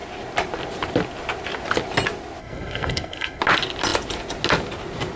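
Scattered small clicks and taps as tools are put down and picked up and a laptop is handled on a silicone repair mat, with a brief rustle at the start and the sharpest click about three and a half seconds in.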